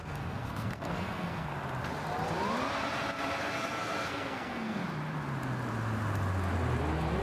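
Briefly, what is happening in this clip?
Several sports-car engines revving and accelerating as cars drive past one after another, their pitch rising and falling.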